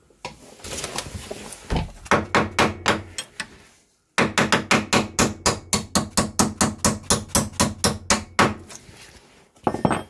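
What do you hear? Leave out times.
A 15 mm wrench working the nuts on an ATV's lower ball joint.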